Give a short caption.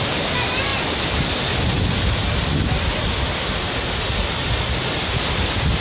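Waterfall: many streams of water pouring over a tall rock cliff into a pool, rushing steadily.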